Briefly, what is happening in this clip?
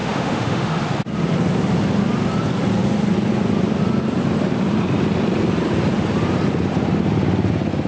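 Heavy road traffic: a steady stream of motorcycles and cars running past close by, their engines blending into a continuous drone.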